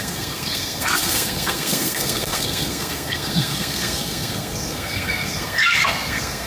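Birds chirping in short arched calls over a steady outdoor background, with one short, loud animal call about five and a half seconds in.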